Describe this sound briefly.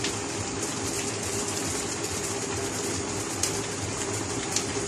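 A pot of meat sauce simmering on a gas stove burner: a steady hiss with a low hum underneath and a few faint clicks.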